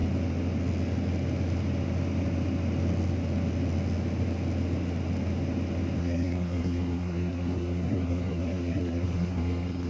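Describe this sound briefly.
Loud, steady drone of a small propeller plane's engine and propeller, heard from inside the cabin in flight, with a deep hum running evenly throughout.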